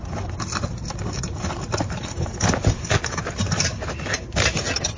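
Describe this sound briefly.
Irregular clicks, clinks and scrapes of hands handling the metal frame and ceramic insulators of an electric furnace heat kit's element rack.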